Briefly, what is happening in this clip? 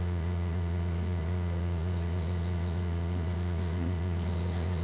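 Steady electrical mains hum: a low, even buzz with a ladder of overtones that does not change.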